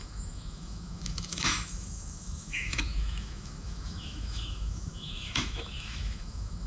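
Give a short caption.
Bonsai pruning shears snipping through premna branches.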